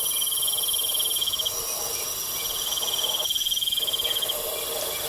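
A cricket trilling in bouts of about two seconds with short breaks between them. A fainter, higher-pitched steady insect sound stops about a second in.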